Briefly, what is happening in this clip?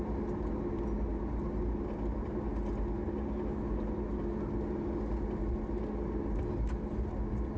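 Cabin noise of a Boeing 737 MAX 8 taxiing after landing, heard from inside over the wing: a steady low rumble with a constant hum from its CFM LEAP-1B engines at idle, and a few faint clicks.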